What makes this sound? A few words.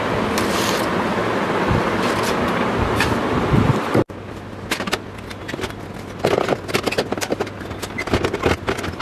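printer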